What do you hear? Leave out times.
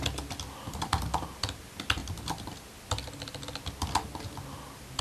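Typing on a computer keyboard: irregular bursts of quick keystrokes with short pauses between them.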